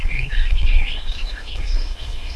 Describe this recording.
Lake Tjeuke is the biggest lake in this province Fryslan. You can hear many birds, a passing airplane and (shortly) my dog Lola.